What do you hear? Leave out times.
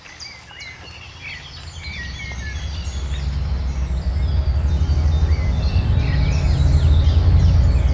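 Birds singing and chirping in woodland.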